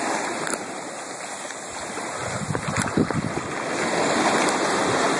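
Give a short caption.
Sea surf washing over rocks and sand, swelling and easing as the waves come in, with a few brief clicks.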